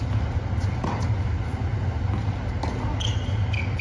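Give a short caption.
Tennis rally on a hard court.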